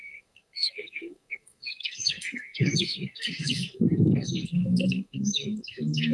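Small birds chirping and twittering in quick, busy calls. From about two and a half seconds in, a louder low rumble runs underneath and is loudest near the middle.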